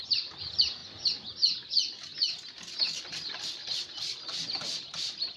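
Newly hatched chicken chicks peeping: a fast, overlapping run of high, falling cheeps, several a second.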